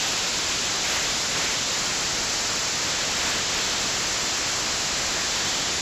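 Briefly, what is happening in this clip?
Loud, steady static hiss that drowns out everything else, with no distinct sounds standing out from it.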